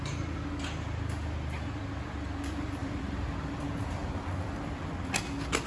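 Street traffic ambience: a steady low rumble of vehicles with a continuous engine hum, and a few light clicks scattered through it, two of them close together near the end.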